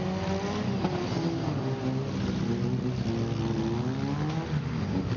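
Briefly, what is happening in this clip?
Several compact demolition-derby cars' engines revving up and down over and over as the cars accelerate, back up and ram in the mud.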